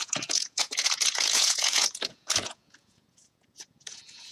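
Plastic booster-pack wrapper crinkling and tearing open for about two and a half seconds, then a faint rustle of trading cards being handled near the end.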